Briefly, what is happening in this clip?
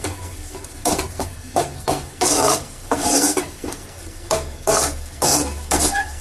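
Steel ladle stirring a thick bitter gourd fry in a metal kadai.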